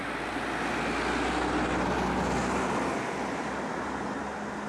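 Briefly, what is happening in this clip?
A motor vehicle passing close by.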